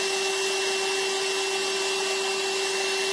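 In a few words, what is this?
laser machine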